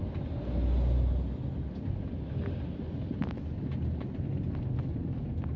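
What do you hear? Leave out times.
Car driving slowly along a village road, heard from inside the cabin: a steady low engine and tyre rumble.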